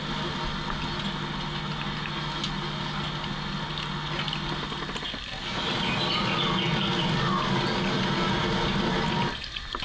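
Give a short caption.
Thin stream of water trickling from a kitchen tap into a stainless-steel sink, with small ticks as a cat laps at it, over a steady low hum.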